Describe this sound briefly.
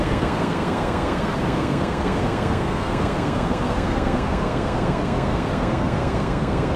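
Steady rushing of flowing river water, an even noise with no breaks.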